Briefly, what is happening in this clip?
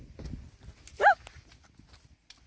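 Footsteps on a dirt forest trail, irregular soft thuds and crunches.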